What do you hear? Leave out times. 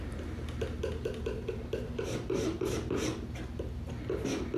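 Paintbrush mixing oil paint on palette paper.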